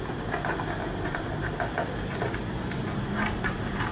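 Small screwdriver loosening a screw in the plastic case of a Huawei B622 router, giving a series of faint, irregular clicks and ticks.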